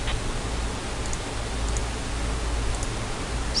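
A few faint computer mouse clicks, scattered and well apart, over near-silent room tone.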